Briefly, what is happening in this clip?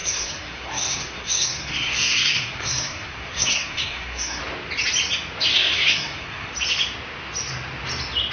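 House sparrows chirping: a steady run of short, high chirps with several louder clusters, while an adult feeds nestlings at the nest hole.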